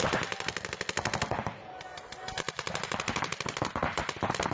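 Paintball markers firing rapid strings of shots, about a dozen sharp pops a second, with a brief lull a little under two seconds in before the rapid fire picks up again.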